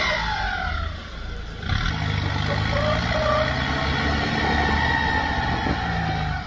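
Off-road Troller 4x4's engine running under load and revving as it climbs a deep-rutted dirt trail, louder from about two seconds in to near the end, with a higher whine that rises and falls over it.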